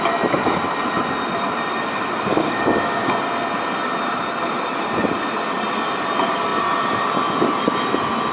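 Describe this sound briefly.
Alstom Citadis 305 steel-wheeled trams passing on street track: electric drive whining.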